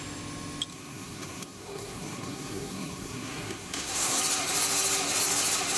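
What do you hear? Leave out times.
Toyota 1VD-FTV V8 diesel being cranked on the starter for a compression test, a steady mechanical drone.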